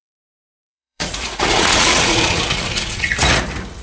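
A steady rushing, hiss-like noise, about three seconds long, that starts suddenly a second in, swells near the end, and cuts off sharply.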